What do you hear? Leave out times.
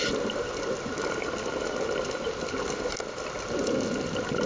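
A scuba diver breathing through a regulator.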